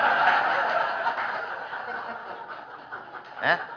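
Audience laughing together, loudest at the start and dying away over about three seconds; a short voice sound comes near the end.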